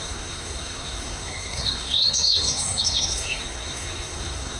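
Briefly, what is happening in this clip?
Rainforest birdsong.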